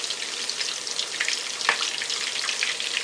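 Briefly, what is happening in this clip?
Chicken fritters deep-frying in hot oil in a stainless steel skillet: a steady sizzle full of fine crackles and pops.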